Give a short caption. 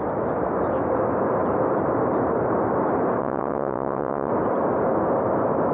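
Jet engines of a twin-engine Boeing 787 airliner running at high power on the runway.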